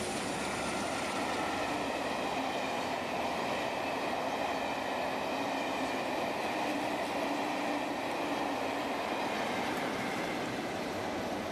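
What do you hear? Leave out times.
Trains passing close on main-line track: a steam locomotive working and a diesel-hauled train of coaches.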